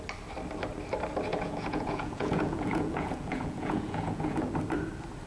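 A microscope objective being screwed by hand into the nosepiece: small irregular metal clicks and scrapes, a few a second, over a faint steady hum.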